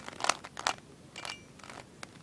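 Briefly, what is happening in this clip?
A 3x3 Rubik's cube being turned fast, its plastic layers clicking and clacking in rapid flurries, with short pauses between them.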